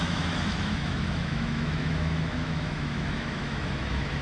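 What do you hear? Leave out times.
Heavy diesel engines of a Volvo L180D wheel loader and a Scania truck running, the engine note rising and falling as the machines work.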